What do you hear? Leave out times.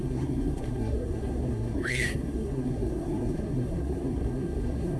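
Turboprop airliner's engines and propellers heard from inside the cabin beside the propeller, a steady drone while taxiing.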